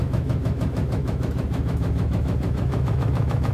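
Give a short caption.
Gorenje SensoCare washing machine spinning an unbalanced bedsheet load, its drum banging rapidly and hard over a heavy low hum.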